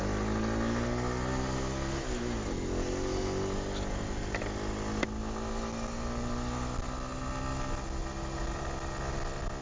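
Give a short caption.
Motorcycle engine running under way.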